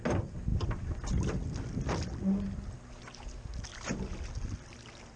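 Oars working in the metal oarlocks of an aluminium rowboat: repeated knocks and clunks as the oars are pulled, with water swishing, and a short creak about two and a half seconds in.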